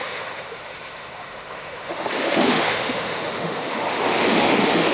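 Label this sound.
waves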